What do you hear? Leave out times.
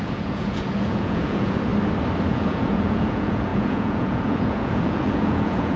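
Steady low rumble and hum of the moored cruise ship Nippon Maru's machinery running, with a faint steady tone above it.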